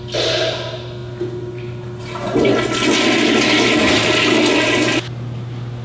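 A public-restroom toilet flushing. After a couple of short bursts, loud rushing water takes over about two and a half seconds in and cuts off suddenly near the end.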